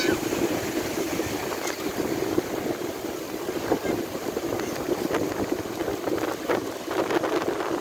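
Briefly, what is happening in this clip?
Wind buffeting the microphone over the steady rush of ocean surf breaking on the beach.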